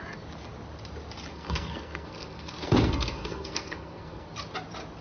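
Metal rear tailgate of a livestock trailer being lifted and shut: a softer thump, then a loud metal clang with a short ring about three seconds in, followed by light clicks and rattles as it is latched.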